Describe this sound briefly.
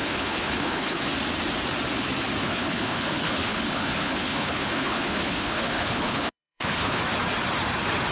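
Steady rush of water from the Datanla waterfall.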